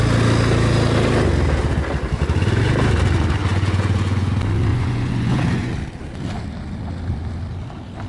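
Engine of an automatic ATV quad bike running as it pulls away with two riders aboard. The engine sound is loud at first, then fades from about six seconds in as the quad moves off down the street.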